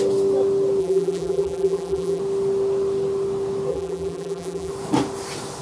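An acoustic guitar note ringing on and slowly fading away. A single sharp knock comes about four and a half seconds in.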